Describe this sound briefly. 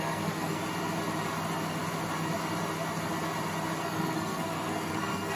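Electric blender running steadily, blending krueo ma noy leaves with water.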